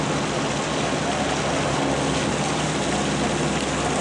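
Steady low engine hum under an even wash of noise, with no distinct events.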